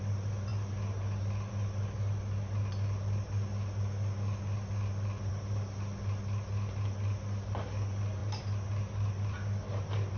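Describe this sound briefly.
Electric table fan running with a steady low hum.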